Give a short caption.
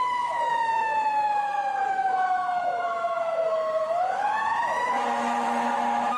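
Fire truck sirens wailing, the pitch sliding slowly down and back up.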